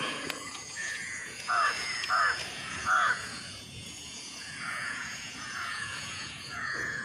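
Crows cawing: three short, clear caws close together about one and a half to three seconds in, with fainter calls later.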